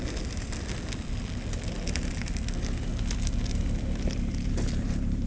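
Studded bicycle tyres rolling over wet, slushy pavement: a steady crackling hiss made of many small irregular ticks, over a low rumble.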